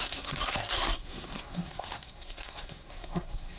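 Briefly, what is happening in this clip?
Plastic foil wrappers of sealed trading-card and sticker packs crinkling and rustling as gloved hands shuffle through a stack of them.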